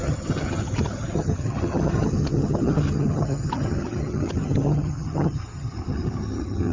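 Gusty wind buffeting the microphone, with a few faint clicks and rustles of a freeze-dried meal pouch being handled.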